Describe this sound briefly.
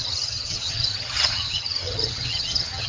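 Crickets chirping faintly in steady repeated pulses, over a low rumble.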